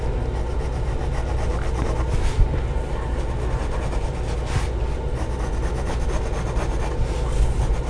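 Watercolor pencil scratching over a stretched canvas in many short back-and-forth strokes as petal outlines are sketched, with a couple of firmer strokes about two and a half and four and a half seconds in.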